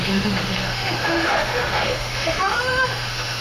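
Indistinct voices with rising and falling pitch over a steady low hum.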